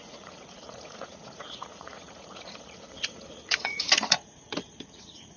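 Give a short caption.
A pot of vegetable stew simmering on a portable butane camp stove, a steady bubbling hiss.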